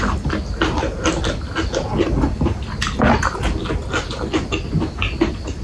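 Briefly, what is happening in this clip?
Close-miked chewing of a mouthful of rice, with wet mouth smacks and short clicks scattered throughout.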